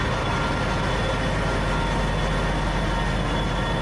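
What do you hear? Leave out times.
Diesel locomotive rolling slowly past close by at the head of a train of vintage coaches, its engine running with a steady low rumble and a steady whine above it, easing off slightly as it moves away.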